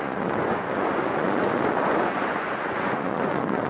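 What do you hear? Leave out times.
Wind rushing over the microphone of a body-worn action camera while skis hiss and scrape over chopped-up snow during a ski run.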